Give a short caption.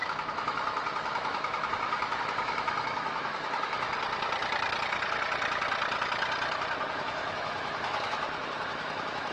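Massey Ferguson MF20C loader tractor's engine running steadily as the loader works dirt.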